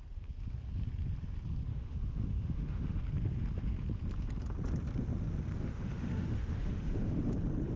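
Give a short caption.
Wind rumbling on an action camera's microphone as a mountain bike rolls along a gravel path, with tyre noise and scattered clicks and rattles from the bike.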